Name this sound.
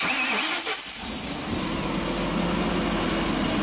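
engine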